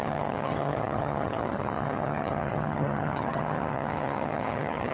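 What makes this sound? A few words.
engine noise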